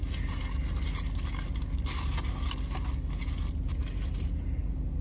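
Paper fast-food sandwich wrapper crinkling and rustling as a breakfast sandwich is unwrapped and handled, easing off near the end, over a steady low hum.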